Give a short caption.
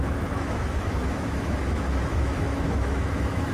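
Steady low rumble of a Mount Washington Cog Railway train running up the mountain.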